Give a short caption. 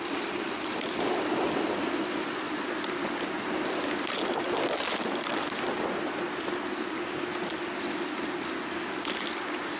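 Bicycle riding noise: a steady hum of tyres on the road and wind, with scattered clicks and rattles from the bike.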